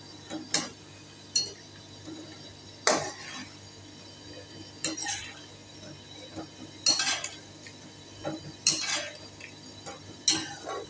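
A metal slotted spoon stirring a thick curry in a metal pan, scraping and clinking against the pan at irregular intervals.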